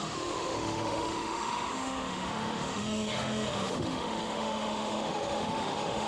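Handheld percussive massage gun running steadily against the muscles of the back, a continuous motor buzz with a brief change in pitch about three and a half seconds in.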